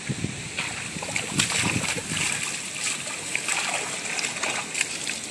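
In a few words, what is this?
water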